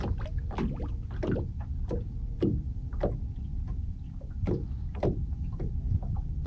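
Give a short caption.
Small waves lapping against the boat's hull: faint, irregular light slaps over a low wind rumble.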